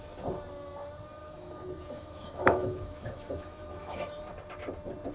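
Electric coolant pump of a diesel-electric truck running with a steady whine, with irregular clicks and one sharper click near the middle as coolant circulates and sloshes through the system.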